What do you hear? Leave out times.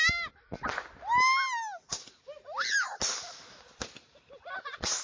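Small consumer fireworks going off: a string of sharp pops and cracks.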